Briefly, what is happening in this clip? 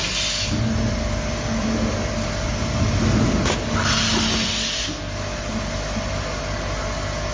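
SWIFT SWT36150H hand-held automatic cable tie gun cycling. Each tie is fastened with a sharp click.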